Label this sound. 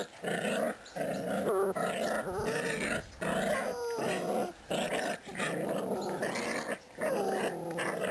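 puppy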